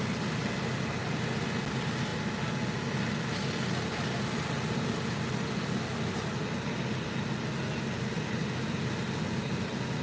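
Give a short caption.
Fire engines running steadily at a fire scene, a continuous low engine drone.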